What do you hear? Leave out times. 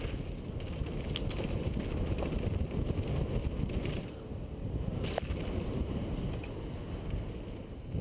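Wind buffeting a helmet-mounted GoPro's microphone, mixed with tyres rolling over dirt and gravel and the bike rattling during a fast downhill mountain bike descent.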